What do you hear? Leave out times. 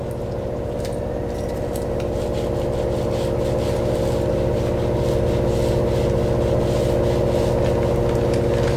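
A steady machine hum, a motor running at a constant speed. Over it come a few light clicks and scrapes from hand-applying fibreglass resin with a brush, a roller and a plastic mixing cup.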